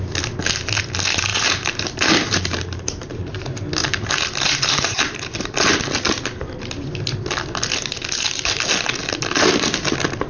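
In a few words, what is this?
card pack wrapper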